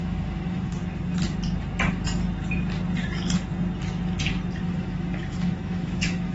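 Eating with bare hands: scattered small clicks and wet squishing as fingers pick meat off a roast pig (lechon) and food is chewed, over a steady low hum.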